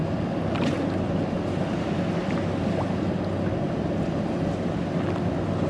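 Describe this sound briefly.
Motorboat engine running steadily, with wind and water noise and a few short taps.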